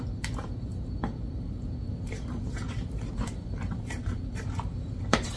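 A spoon stirring thick fudge in a stainless steel bowl: faint, irregular scrapes and clicks of the spoon against the bowl, with one sharper knock about five seconds in.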